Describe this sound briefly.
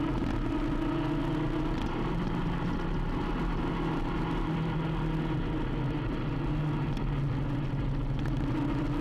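Sport motorcycle engine revving hard as heard from a camera mounted on the bike, under heavy wind and road rush.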